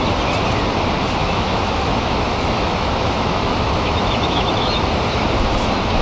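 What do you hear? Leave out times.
Steady outdoor ambience of rustling noise.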